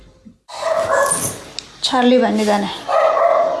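A puppy barking and yipping in play, several short pitched bursts beginning about a second in.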